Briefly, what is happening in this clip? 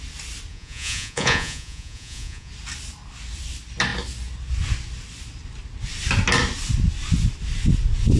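Fresh green coconut leaflets rustling and crackling as they are woven and tucked by hand into a hat brim, with a few sharper crackles.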